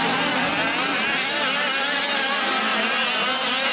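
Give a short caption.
Several 1/5-scale gas RC trucks' small two-stroke engines running together, revving up and down in overlapping, wavering pitches as the trucks race.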